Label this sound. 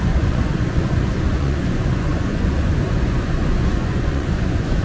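light rail train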